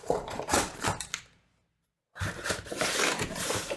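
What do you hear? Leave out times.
Packaging being handled while unboxing: plastic and cardboard crinkling and rustling in several stretches.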